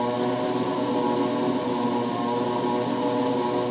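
Small rotary engine on a laboratory test stand running steadily at a constant speed, with an even, buzzing engine tone.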